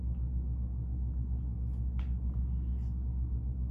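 Steady low hum of a through-wall air conditioner running, with a couple of faint clicks about two seconds in.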